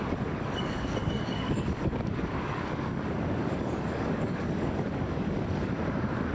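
DÜWAG tram running on its track: a steady low rumble, with a brief faint high wheel squeal about half a second in.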